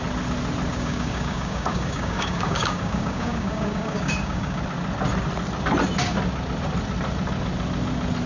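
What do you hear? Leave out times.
Diesel hydraulic excavator running steadily while it loads a dump truck, its engine drone coming and going as the hydraulics work. A few sharp knocks and clanks come from the bucket and dirt dropping into the steel truck bed.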